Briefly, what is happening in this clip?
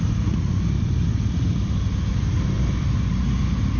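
Motor scooter and motorcycles riding in a line at low speed, their engines running as a steady low rumble heard from the rider's own Honda ADV 150 scooter.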